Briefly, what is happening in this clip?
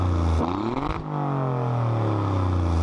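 Alfa Romeo Giulia Quadrifoglio's 2.9-litre twin-turbo V6 free-revving through its quad exhaust, with the exhaust flaps held fully open in dynamic mode by a software remap.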